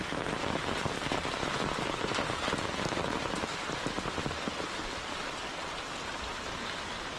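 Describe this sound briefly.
Heavy rain falling steadily on leaves, puddles and the muddy ground.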